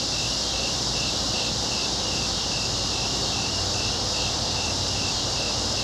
Soundscapes > Nature
Captured on 8-12-25 during a hot summer night.